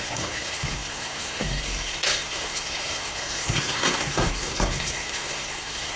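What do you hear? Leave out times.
Chicken breast steaks sizzling in a frying pan, a steady hiss.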